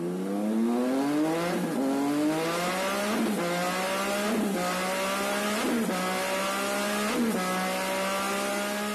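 Yamaha MT-09 (FZ-09) three-cylinder engine under full throttle on a dyno, breathing through a titanium MVR aftermarket exhaust. Its note climbs steadily and drops back five times as it shifts up through the gears, then fades near the end as the throttle closes.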